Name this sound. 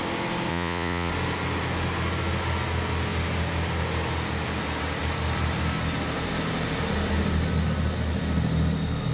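diesel train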